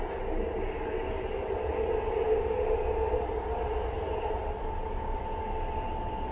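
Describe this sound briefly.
Interior of a BART train car running.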